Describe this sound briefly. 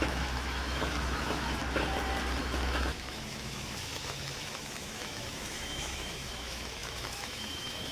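Storm rain falling in an even hiss.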